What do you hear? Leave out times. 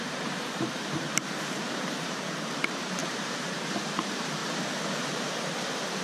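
Steady rushing of muddy floodwater running heavily down a normally dry desert riverbed after a thunderstorm, with a few light ticks.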